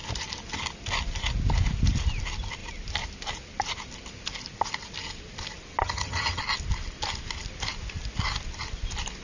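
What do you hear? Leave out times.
Wooden pestle crushing and grinding fresh chillies, shallots, garlic and tomato in a wooden mortar (Indonesian ulekan and cobek), giving irregular knocks and scrapes as the ingredients are mashed into a wet spice paste.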